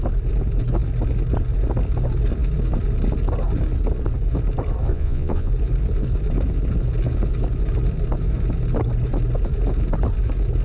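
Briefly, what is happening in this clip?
Wind rush on a bike-mounted GoPro at speed, a steady deep rumble, over the hum of track-bike tyres rolling on the wooden velodrome boards, with frequent light irregular ticks.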